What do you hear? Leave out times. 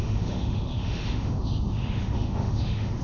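Several birds chirping and calling: a busy run of short, quick rising and falling calls, over a steady low rumble.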